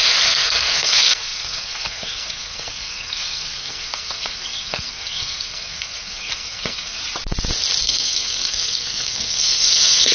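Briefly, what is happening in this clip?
Turmeric-coated boal (wallago catfish) pieces sizzling in hot oil in an iron kadai.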